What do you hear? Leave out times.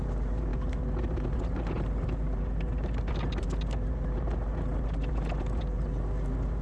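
Excavator's diesel engine running steadily, heard from inside the cab as the machine works its way through grass.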